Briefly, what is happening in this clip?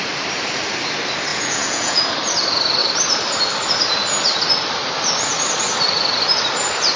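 Small birds chirping in bursts over the steady rush of a forest creek and small waterfall.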